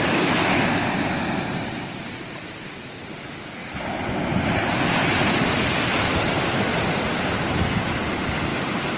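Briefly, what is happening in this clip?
Ocean surf breaking on a sandy beach.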